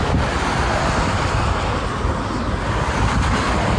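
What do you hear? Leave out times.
Wind buffeting the microphone in uneven gusts, a low rumble over a steady hiss of wind.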